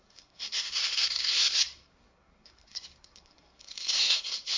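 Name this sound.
utility knife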